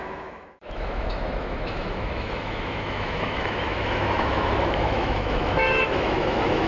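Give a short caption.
Roadside traffic.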